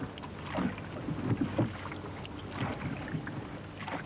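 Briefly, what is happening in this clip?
A hand and arm slapping and scooping at the sea surface over the side of a small boat, giving a string of irregular splashes over the lapping of water.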